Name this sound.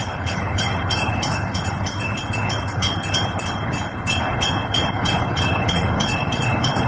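train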